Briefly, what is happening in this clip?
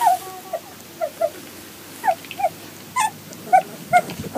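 Eighteen-day-old collie puppies whimpering, a string of about a dozen short, high-pitched squeaks at irregular intervals.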